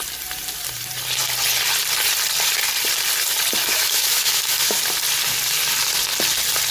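Ginger paste sizzling in hot oil with fried onions in a metal karahi while a wooden spatula stirs it, with small scraping ticks. The sizzle swells about a second in and stops abruptly near the end.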